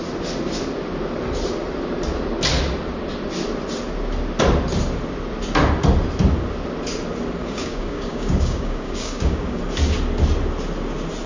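Irregular knocks and clicks of hands working on a snooker table's wooden cushion rail, a few louder raps among them, over a steady hiss.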